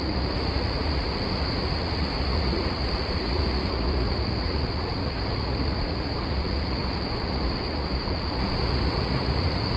Norway, Oslo, Oslo opera house, Air Conditioning, Den Norske Opera & Ballett, Binaural